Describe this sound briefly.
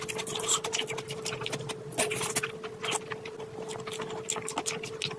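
Close-miked eating sounds of a person chewing a mouthful of fish and rice: wet chewing and lip smacking, with many irregular small clicks. A steady hum runs underneath.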